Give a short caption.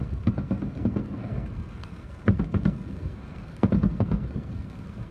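Aerial firework shells bursting one after another.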